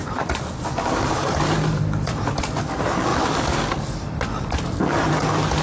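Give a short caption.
Boxing gloves striking a heavy punching bag: about ten irregular punches, single blows and quick pairs.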